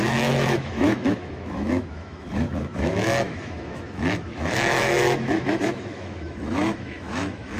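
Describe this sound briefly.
El Toro Loco monster truck's supercharged engine revving hard and falling back over and over as the truck is driven around the dirt, with many sharp bangs mixed in.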